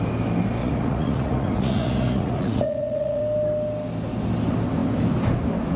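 Steady hum and rumble inside a Nishitetsu electric train near the front cab. About two and a half seconds in there is a sharp click, followed by a steady tone that lasts about a second and a half.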